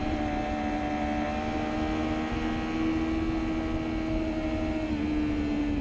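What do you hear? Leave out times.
Motorcycle engine at full throttle on a race track, its pitch climbing and dropping as it pulls through the gears.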